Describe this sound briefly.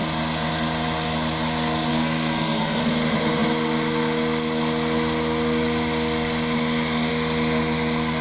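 Homemade robotic lawn mower in a Black & Decker mower housing running, its electric motor giving a steady whining hum.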